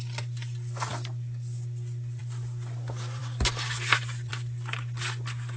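Pages of a paper pattern booklet being handled and turned: soft rustles and light taps over a steady low hum, with one thump a little past halfway and a small click just after.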